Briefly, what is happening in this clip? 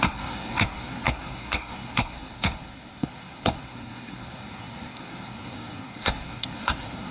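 Hatchet splitting kindling on a rock.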